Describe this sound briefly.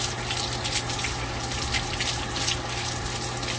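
Water running steadily and spattering as a white Jindo dog is given a bath.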